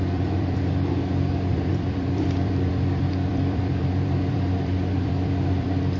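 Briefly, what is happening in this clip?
Steady mechanical hum with an even low drone, like a running fan or motor.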